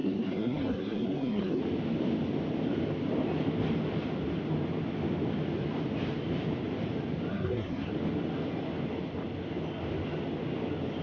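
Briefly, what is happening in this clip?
A passenger train running along the track, heard from an open carriage window: a steady rumble of wheels and carriage with rushing air.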